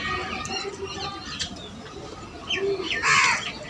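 Birds chirping in short, falling chirps, with one louder, harsh call a little over three seconds in.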